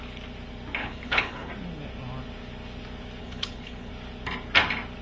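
Scissors snipping Dacron sail tape and hands handling the stiff sailcloth: a handful of short, crisp snips and crinkles over a steady low hum.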